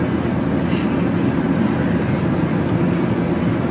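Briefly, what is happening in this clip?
Steady low road and engine noise of a car being driven, heard from inside the cabin.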